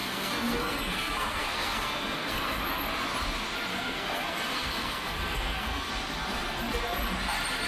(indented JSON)
{
  "title": "yokohama, game hall",
  "date": "2011-06-28 18:10:00",
  "description": "Another recording of the same place. This time in the third floor of the building with a little different game structure.\ninternational city scapes - topographic field recordings and social ambiences",
  "latitude": "35.44",
  "longitude": "139.65",
  "altitude": "8",
  "timezone": "Asia/Tokyo"
}